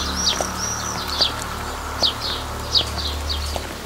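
Small birds chirping: a quick run of high whistled notes, then scattered short high chirps, over a faint low hum.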